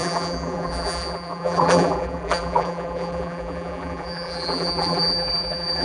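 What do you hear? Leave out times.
Automated side-loader garbage truck working its hydraulic arm over the engine's running.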